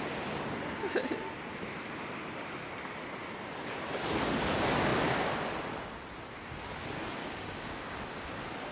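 Rough sea surf washing onto a beach, with one wave surging in about halfway through and then ebbing away.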